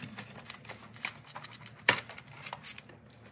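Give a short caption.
A power tool cutting drywall.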